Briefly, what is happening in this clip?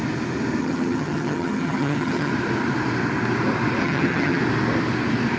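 Steady low whir of the electric blower fans that keep the inflatable Christmas yard decorations inflated, running continuously without change.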